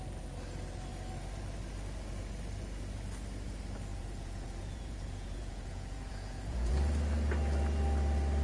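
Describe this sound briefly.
Mini excavator's diesel engine running as the machine claws its way up a steep slope.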